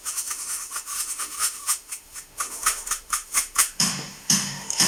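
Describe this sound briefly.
Paintbrush bristles scrubbing and dabbing on canvas.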